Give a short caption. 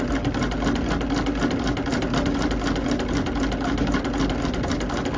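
Vintage sewing machine stitching a hem through a hemmer foot.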